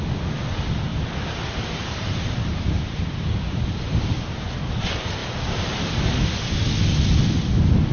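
Ocean surf: waves breaking and washing up the beach, with wind buffeting the microphone as a steady low rumble. The wash swells louder near the end.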